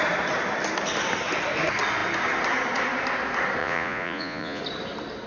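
Table tennis rally: a plastic ball struck back and forth, sharp irregular clicks of ball on bats and table with a brief high ping. Underneath runs a steady murmur of voices and play from other tables in the sports hall.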